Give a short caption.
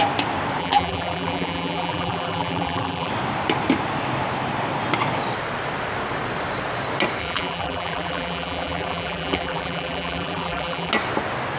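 Steady outdoor background hiss with faint high chirps.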